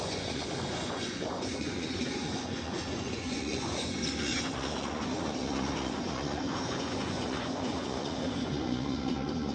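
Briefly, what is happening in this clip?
Freight train of loaded coal gondolas rolling past, wheels clacking over the rail joints.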